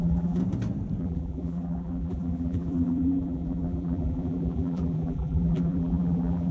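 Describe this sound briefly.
Cabin noise of a Luidor-223206 minibus (Mercedes-Benz Sprinter Classic) under way: steady engine and road noise.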